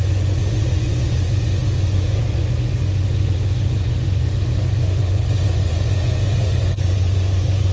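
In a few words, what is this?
pressure washer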